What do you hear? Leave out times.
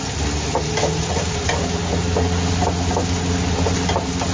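Food sizzling in a frying pan over a gas flame while a wooden spatula stirs it, with frequent light clicks and taps of the spatula against the pan.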